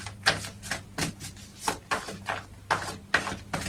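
A deck of tarot cards being shuffled by hand: a soft, irregular run of faint card clicks, a few a second, over a low steady hum.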